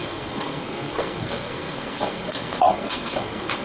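Irregular light clicks and taps of plastic cupping cups and equipment being handled, with one sharper knock about three quarters of the way through.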